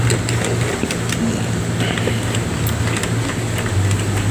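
Socket ratchet wrench clicking in short irregular runs as it is worked back and forth on a crankcase cover bolt, over a low steady hum.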